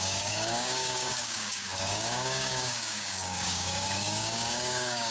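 Brush cutter (motorized scythe) engine revving up and down over and over, about four swells, as it chops dried hay into straw.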